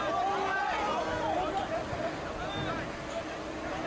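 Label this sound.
voices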